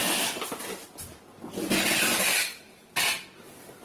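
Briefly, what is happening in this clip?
Cardboard box handled against a tabletop.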